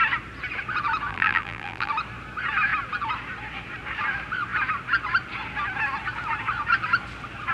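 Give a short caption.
A flock of wild geese calling.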